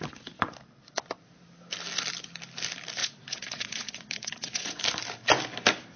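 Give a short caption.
Thin clear plastic bag crinkling as a small bagged USB cable is handled, in dense irregular crackles.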